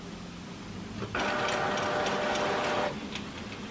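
Epson SureColor P600 inkjet printer's feed motor drawing a sheet of front-loaded fine art paper through: a steady mechanical whir with a faint whine that starts about a second in and stops after about two seconds.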